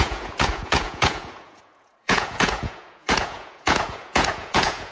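Pistol fire: about a dozen shots, mostly in quick pairs, with a pause of about a second after the first five before the shooting resumes.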